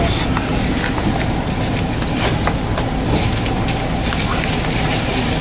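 JR 313 series 1100 subseries electric multiple unit running, a steady low rumble from the running gear with scattered irregular clicks and knocks.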